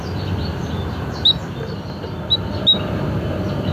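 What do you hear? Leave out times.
White-headed munia singing.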